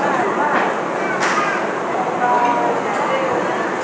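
Steady murmur of many voices chattering in a busy indoor public space, with one short sharp click about one and a half seconds in.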